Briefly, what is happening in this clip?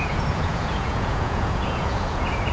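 Scattered high-pitched bird peeps and chirps over a steady outdoor background noise.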